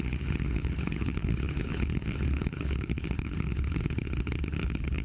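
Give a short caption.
Opel Ascona's engine idling steadily.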